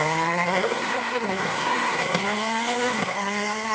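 Rally car engine revving hard through the gears, its pitch climbing, dropping back and climbing again, with two short cracks about a second apart.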